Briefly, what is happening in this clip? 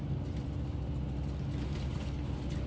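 Scania Omnicity N270UD double-decker bus's five-cylinder diesel engine, heard from inside the saloon, running steadily under power at speed. A few brief rattles from the bus body come through over it.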